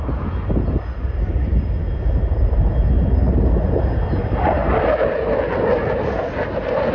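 Fighter jet flying overhead, its engine noise a loud, continuous rushing rumble that grows harsher about halfway through, then eases slightly lower in pitch.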